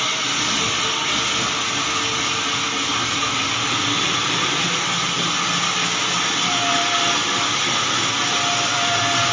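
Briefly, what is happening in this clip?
Belt-driven band sawmill running and cutting a jackfruit log.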